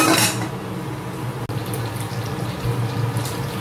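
Aluminium saucepan lid set down on the pot with a brief metallic clatter and ring at the start. A steady low hum follows.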